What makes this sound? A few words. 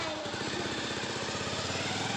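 motorcycle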